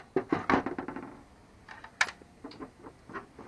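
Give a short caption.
Small metal L brackets and hardware being handled on a fiberglass dash.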